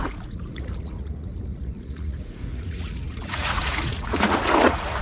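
Water splashing and pouring beside a canoe in two noisy swells about three and a half to five seconds in, over a low steady rumble.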